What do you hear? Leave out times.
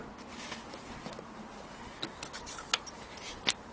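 Scattered sharp metallic clicks and taps as the steel slide plate of a Frister & Rossmann hand-crank sewing machine is pushed open over the shuttle race.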